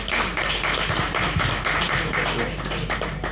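A few people applauding: quick, uneven hand claps that thin out near the end, with one sharp thump just before they stop.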